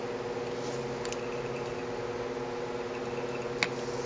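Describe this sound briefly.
Steady machine hum, like a running fan or motor, with a few light metal clicks of hand tools on the engine's valve adjusters.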